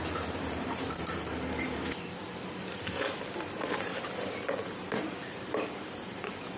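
A low hum that stops about two seconds in, then about five light clicks and taps over a couple of seconds and a few fainter ones, the handling sounds of preparing raw eggs and sliced onion in a bowl.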